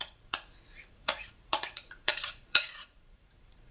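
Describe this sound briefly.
Metal spoon clinking and scraping against a glass bowl and a stainless steel saucepan as thick kefir-marinated chicken pieces are scraped out into the pot.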